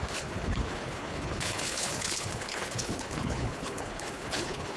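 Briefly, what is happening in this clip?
Ice axe picks striking the ice of a frozen waterfall: several sharp knocks and clicks.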